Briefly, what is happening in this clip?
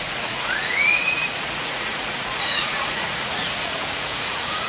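Birds calling with many short whistled notes, rising and falling, scattered throughout, over a steady hiss of rain.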